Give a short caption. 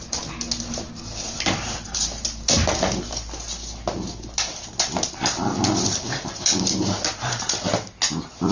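Cavalier King Charles Spaniel playing with a tube of hand cream on a wooden floor: claws scrabbling and scraping, with short whimpering noises.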